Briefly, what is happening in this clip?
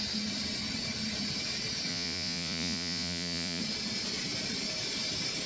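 Four-head CNC wood-turning lathe running, its spindles spinning wooden blanks while the cutters shave them: a steady machine hum under the dense noise of wood being cut.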